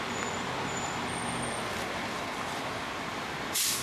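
Steady noise of road traffic and engines, with a short hiss about three and a half seconds in.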